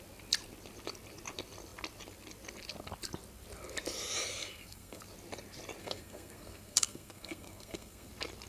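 Close-miked eating of a Georgian khinkali dumpling: a bite about halfway through, with quiet chewing and a few sharp mouth clicks before and after.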